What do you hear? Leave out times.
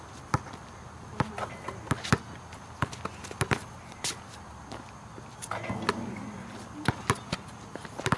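A basketball being dribbled on an outdoor asphalt court.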